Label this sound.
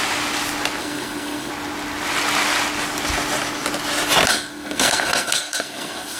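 plastic packaging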